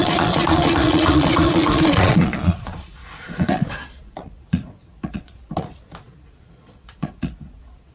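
Electric sewing machine stitching a fabric strap: a rapid, even stitch rattle over a steady motor hum that runs for about three seconds and then stops, followed by a few faint clicks.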